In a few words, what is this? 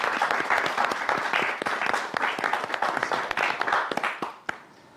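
applause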